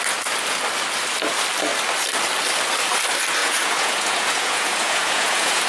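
Steady hiss of falling rain. About a second in, a few sharp cracks and then a run of crunches as a knife cuts through the charred, crisp pork rind.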